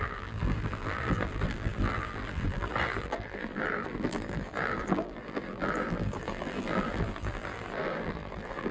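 Wind buffeting the action camera's microphone while a mountain bike rolls over a rocky, gravelly trail, with its tyres and frame rattling. A hiss recurs about once a second throughout.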